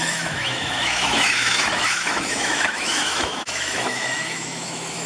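Electric radio-controlled off-road buggies racing on dirt: motor whine rising and falling as they speed up and slow down through the corners.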